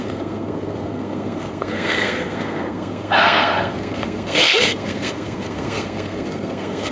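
A man blowing his nose into a tissue and sniffling while crying: three short breathy blows, the loudest just past halfway.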